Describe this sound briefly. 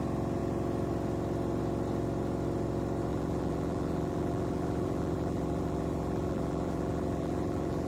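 LG AiDD direct-drive front-loading washing machine running a rinse with water in the drum.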